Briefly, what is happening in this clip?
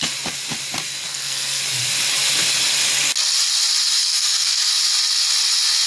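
LEGO Technic 42055 bucket wheel excavator running on its Power Functions XL motor: a steady high-pitched rattling whir of plastic gears and conveyor belt links, with scattered sharp clicks of wood pellets tumbling through the hopper and along the belt.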